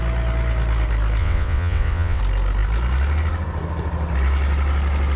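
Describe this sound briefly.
Caterpillar D6 9U crawler dozer's diesel engine running loud and steady while the machine works.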